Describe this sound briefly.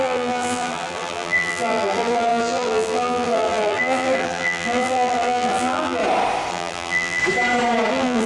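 A race announcer's voice over a PA in a large echoing hall, with short high beeps at one steady pitch sounding again and again through it, the kind an RC lap-timing system gives as cars cross the line.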